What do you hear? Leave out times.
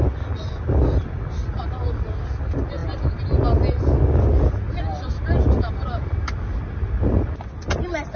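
Scuffling inside a car cabin: bodies climbing and bumping over the seats, with scattered knocks and wordless shouts and yelps, over a steady low rumble.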